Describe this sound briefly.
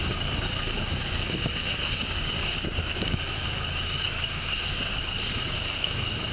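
Engine and road noise of a slowly moving vehicle, heard from inside the cab through an open window: a steady low rumble with a constant high-pitched hum over it.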